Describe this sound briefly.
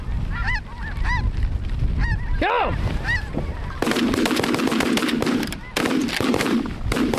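Snow geese calling: repeated short, high honks, many overlapping, over a steady low rumble of wind on the microphone.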